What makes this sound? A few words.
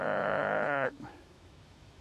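chicken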